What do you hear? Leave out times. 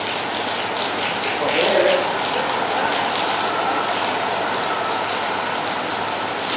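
Rain falling steadily: an even hiss scattered with small drip ticks.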